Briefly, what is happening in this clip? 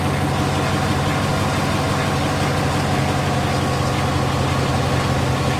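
2017 Chevrolet Silverado's 5.3-litre V8 idling steadily, with a newly replaced brake vacuum pump, the part found to cause its loud ticking.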